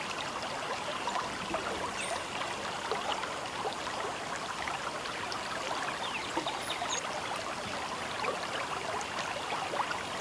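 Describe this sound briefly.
Ebro river water running and trickling along the bank, a steady hiss with a few brief high chirps over it.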